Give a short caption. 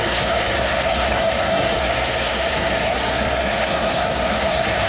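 Union Pacific diesel locomotive moving slowly past with a train of covered hoppers.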